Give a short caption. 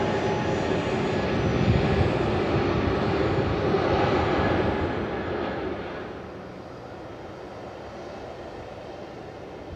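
Aircraft engines whining.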